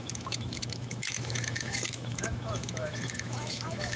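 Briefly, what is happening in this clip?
Kayak on a lake: a few short bursts of water and handling noise against the hull.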